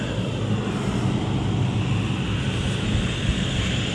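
Steady low rumble of outdoor neighbourhood noise with no distinct events, in an area the speaker says is noisy from house-construction work going on nearby.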